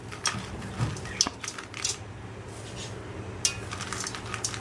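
Small gravel stones sprinkled by hand into a metal pot, clicking and rattling as they land on the gravel-and-salt bed in a few short scatters, over a low steady hum.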